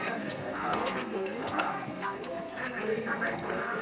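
Several people talking at once, with scattered sharp clicks.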